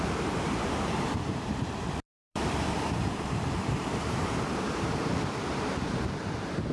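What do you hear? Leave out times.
Flash-flood water rushing over the stones of a shallow wadi bed, a steady rush mixed with wind buffeting the microphone.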